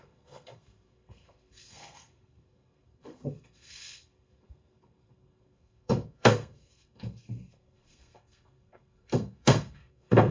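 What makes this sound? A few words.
cordless drill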